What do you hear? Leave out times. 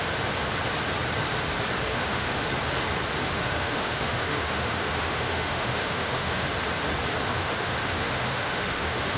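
Steady rush of flowing water: an even, unbroken hiss with no separate events.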